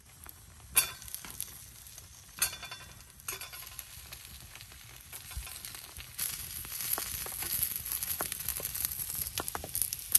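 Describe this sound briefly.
Camp cooking: scattered sharp clinks and taps of utensils and cookware.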